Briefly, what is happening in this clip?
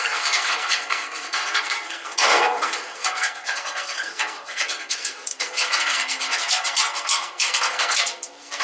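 Rapid metallic clinking, rattling and scraping as hands work at a sheet-steel washing-machine cabinet and its threaded levelling feet.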